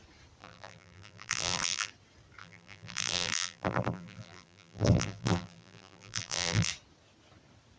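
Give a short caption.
Handheld staple gun firing staples through faux-fur rug fabric into a headboard.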